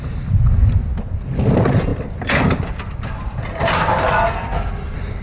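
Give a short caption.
Scrapyard activity: scattered sharp knocks and clatters.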